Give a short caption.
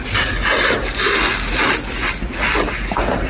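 Elastic athletic tape being pulled off its roll and pressed around a wrapped shoulder: faint, irregular rasps and rustles of tape and fabric.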